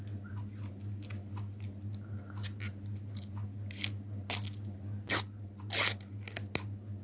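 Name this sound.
keyring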